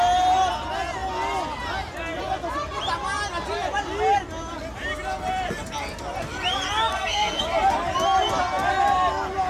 Centro Histórico, Mexico, District fédéral, Mexique - Confrontation between the crowd and the police in Mexico City after a mass eviction of the teachers
Confrontation with the police in Mexico City this 13th of september, after a mass eviction of the teachers who where in the Zocalo (main place of Mexico City).
Sound recorded in front of the 'BELLAS ARTES' monument.
Recorded by a binaural setup: 2 x SANKEN COS11D and an andy recorder Olympus.
Federal District, Mexico, 13 September 2013